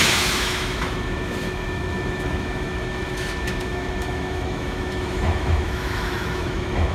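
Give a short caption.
Nankai electric commuter trains standing at a terminal platform.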